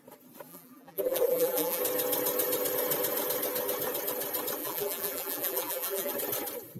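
Electric sewing machine stitching steadily through an elasticated trouser waistband. It starts about half a second in after a few faint clicks, and stops shortly before the end.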